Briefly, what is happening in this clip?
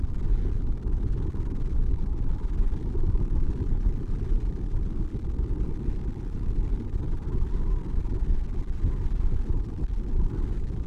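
Wind buffeting an outdoor microphone: a steady, loud low rumble that flutters rapidly in loudness.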